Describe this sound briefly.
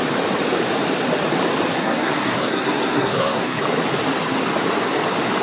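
A stream running over rocks: steady rushing water.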